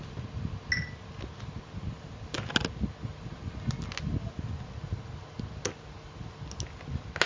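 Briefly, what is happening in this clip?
Close-up handling sounds as a tiny coreless motor is taken apart with a small cutting tool: scattered light clicks and taps.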